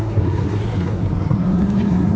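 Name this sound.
motorboat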